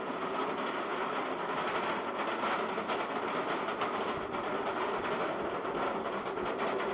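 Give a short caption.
A Bolliger & Mabillard wing coaster train running at speed along its steel track, its wheels rumbling with wind rushing past.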